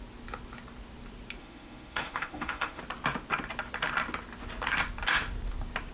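Plastic pieces of a Play-Doh Twirlin' Top Pizza Shop playset clicking and tapping as they are handled and fitted together, with one sharper knock about five seconds in.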